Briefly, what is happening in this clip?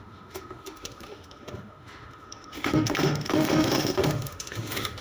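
Metal parts of a dismantled starter motor clicking, clattering and scraping as they are handled on a workbench.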